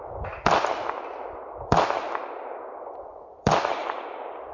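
Three 9×19 mm pistol shots from a Norinco copy of the Glock 17, fired at uneven intervals: about two-thirds of a second in, near two seconds and about three and a half seconds in. Each shot has a long ringing echo. The pistol is cycling without a stoppage on Barnaul semi-jacketed rounds.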